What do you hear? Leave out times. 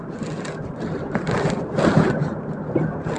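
Irregular scraping and rustling of people moving about in a truck cab, over the steady low idle of the Hino Profia's diesel engine.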